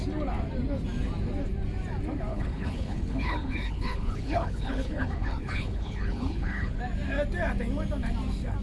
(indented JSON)
{
  "title": "Zhabei District, Shanghai - Line 10 (Shanghai Metro)",
  "date": "2013-11-25 13:09:00",
  "description": "from Hailun Road station to East Nanjing Road station, Binaural recording, Zoom H6+ Soundman OKM II",
  "latitude": "31.25",
  "longitude": "121.48",
  "altitude": "18",
  "timezone": "Asia/Shanghai"
}